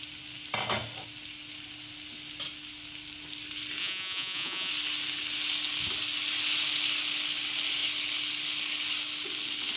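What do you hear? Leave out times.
Diced potatoes frying in oil in a non-stick pan on a low flame.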